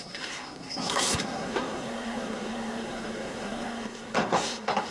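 Kitchen knife cutting through a red onion onto a wooden cutting board, a couple of cuts about a second in, then a few sharp knocks near the end.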